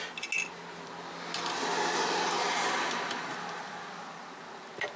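A vehicle passing by, its noise swelling and fading over a few seconds. Small clicks of metal distributor parts being handled come early on, and a single sharp click comes near the end.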